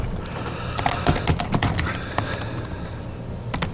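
Typing on a computer keyboard: a quick run of separate key clicks about a second in, a few scattered keystrokes after it, and a couple more just before the end.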